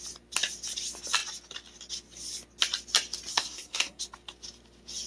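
Tarot deck being shuffled by hand: a quiet, irregular run of soft card slaps and rustles, with a brief pause about four and a half seconds in.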